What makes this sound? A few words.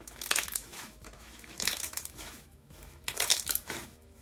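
slime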